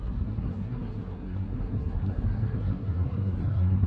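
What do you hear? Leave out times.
A car being driven, heard from inside: a steady low rumble of tyres and engine.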